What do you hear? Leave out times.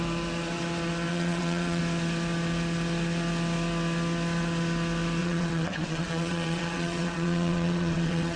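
High-pressure drain-jetting machine's engine and pump running at a steady pitch.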